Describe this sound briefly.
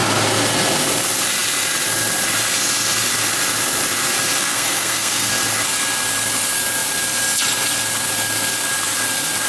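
ART 143 long-belt flat-surface sanding machine running, its abrasive belt grinding a welded steel tube frame pressed down by a hand-lever pad, with a steady high whine over the grinding noise.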